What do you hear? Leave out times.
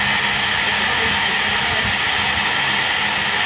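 LMS Jubilee class 4-6-0 steam locomotive 45690 standing at the platform, hissing steam steadily.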